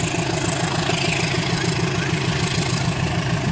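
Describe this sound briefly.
Diesel locomotive engine running with a steady low throb as it hauls a passenger train slowly along the track.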